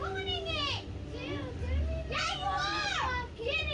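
Children's voices: high-pitched calls and chatter, loudest in the second half, over a steady low hum.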